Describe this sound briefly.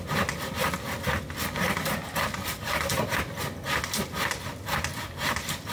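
Saw cutting through a woody oleander stem in repeated back-and-forth strokes, with a couple of brief pauses.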